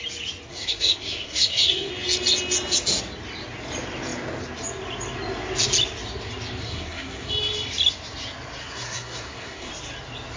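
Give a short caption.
Caged budgerigars chirping and chattering: bursts of quick, high chirps with a few longer pitched calls mixed in.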